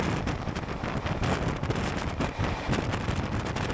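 Indian Railways LHB sleeper coach running fast, heard from a window seat: a loud, steady rush of wind and rumble of the wheels on the track, with a constant rattling clatter.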